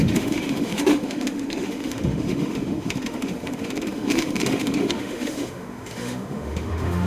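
Mobility scooter driving along a paved path: a steady low motor hum and tyre rumble, with one sharp knock a little over half a second in.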